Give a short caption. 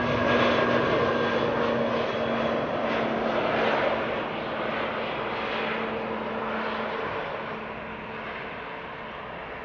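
Airbus A320neo's twin turbofan engines on final approach, a steady jet whine over a rush of air.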